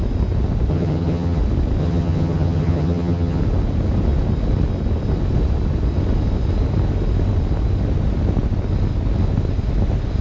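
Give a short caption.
A multirotor drone's motors and propellers running steadily as it hovers, heard up close from the camera on board, with a heavy low rumble and a thin steady high whine.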